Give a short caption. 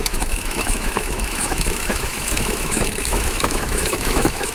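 Wind rushing over the microphone and a mountain bike rattling down rough, rocky trail at speed, with many sharp clicks and knocks from the bike over the bumps.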